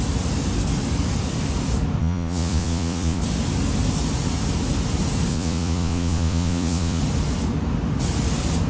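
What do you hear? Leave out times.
Compressed-air paint spray gun hissing as pearl white paint is sprayed onto a bumper cover.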